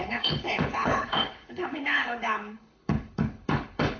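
Stone pestle pounding in a stone mortar, about four strikes a second, with a short break about three seconds in before the pounding resumes. A woman's voice talks over the first three seconds.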